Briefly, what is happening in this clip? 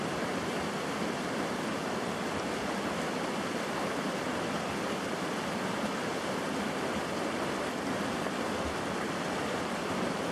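Steady rushing of the Firehole River's fast current, an even unbroken water noise.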